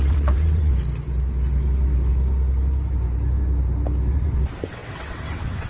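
A 5-ton dump truck's diesel engine running at steady, raised revs as its loaded tipper bed begins to rise, then dropping off sharply about three-quarters of the way through. A few light clicks sound over it.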